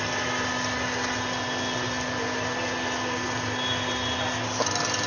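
Diesel fuel-injection pump test bench running: a steady machine whir with a constant hum. Near the end the hum stops and a fast, high-pitched ticking starts.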